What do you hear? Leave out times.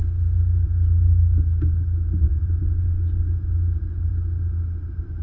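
Supercharged Mazda MX-5 Miata's four-cylinder engine idling with a steady low rumble, heard from a camera on the hood.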